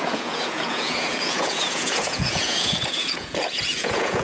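Radio-controlled monster trucks racing on dirt: their electric motors whine, rising and falling, with several low thumps of the trucks hitting the ground in the second half.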